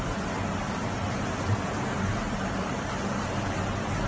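Steady rumble inside the cargo box of a moving truck: road and engine noise with heavy rain drumming on the box, and a faint low hum underneath. It drops out abruptly for an instant near the end.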